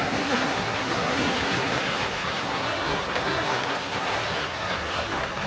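A long string of firecrackers going off in a dense, unbroken crackle of rapid bangs, easing off a little over the last few seconds.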